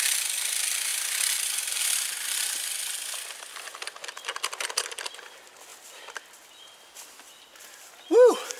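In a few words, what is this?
fertilizer spreader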